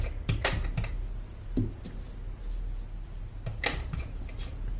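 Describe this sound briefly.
Wood-mounted rubber stamp tapped several times on an ink pad and pressed onto paper.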